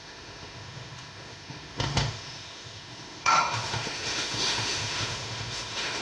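A utensil knocks against a stainless steel pot, then strikes it sharply about three seconds in. Sizzling follows as chicken, onion and tomato fry in the pot while they are stirred.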